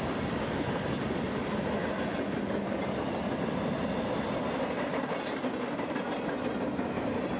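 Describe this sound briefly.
Freight train's hopper cars and boxcars rolling past at speed, a steady loud rumble with wheels clattering over rough, jointed track at a grade crossing.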